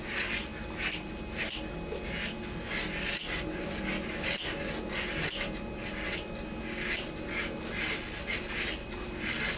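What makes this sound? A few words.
scissors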